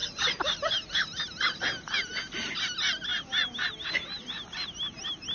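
Rapid, high-pitched chirping and twittering, like small birds calling: many short chirps a second, some warbling up and down in pitch.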